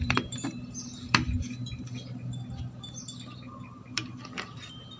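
Plastic drink bottles handled and a screw cap twisted off, giving scattered light plastic clicks and crinkles, with one sharper click about one and a half seconds in.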